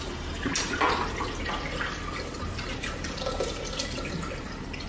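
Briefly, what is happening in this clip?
Soda poured from cans into an ice-filled pitcher, a steady splashing stream of liquid.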